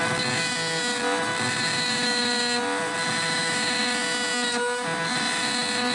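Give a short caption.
Rotary tool with a small cutoff disc running at a steady high whine, grinding against a solid ceramic GPS patch antenna.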